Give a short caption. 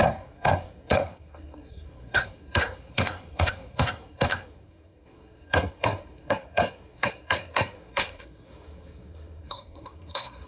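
Hand sledge striking a new U-joint's steel bearing cap to drive it into the yoke eyelet of a Dana 30 front axle shaft.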